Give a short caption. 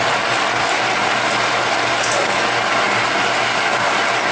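Hot frying pan sizzling steadily as fresh spinach leaves are dropped in by hand, with faint ticks over a low steady hum.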